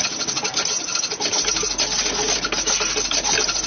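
Wooden spatula stirring and scraping dry whole spices (coriander, cumin, fennel and fenugreek seeds with split yellow mustard) around a nonstick kadhai: a continuous dry scraping and rustling with many small clicks from the seeds as they are dry-roasted on low flame.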